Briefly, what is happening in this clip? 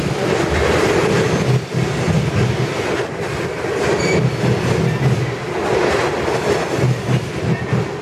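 A freight train's tank cars rolling past: steel wheels clattering over the rail joints in a clickety-clack.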